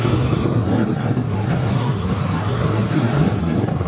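Motorcycle engine running steadily while being ridden, mixed with a steady rushing road and wind noise.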